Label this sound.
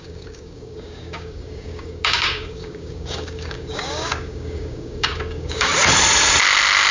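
power tool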